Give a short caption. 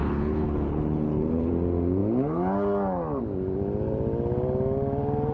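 Motorcycle engines running.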